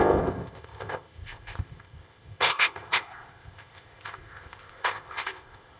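A brief rustle, then a few scattered clicks and light knocks as a portable gas camping stove is handled, its lid and cartridge compartment being touched.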